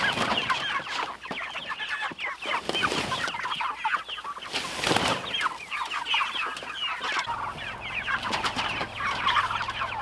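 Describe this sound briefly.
A flock of meat chickens (broilers) clucking and chattering continuously, many birds at once.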